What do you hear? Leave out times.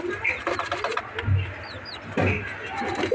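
Caged young chickens and quail giving short, high chirps and peeps, with scratching and pecking in a tub of sand.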